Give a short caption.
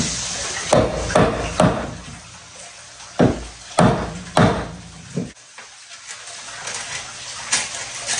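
Hammer blows driving a plywood-and-aluminium jack plate down onto a jon boat's transom, the plate being a tight fit.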